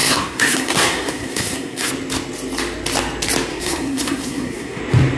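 A deck of tarot cards being shuffled by hand: a run of quick, irregular card flicks and slaps.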